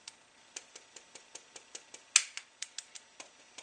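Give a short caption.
Silicone spatula working dry cake mix through a stainless-steel mesh sieve resting on a metal bowl: soft scraping and scratching on the mesh.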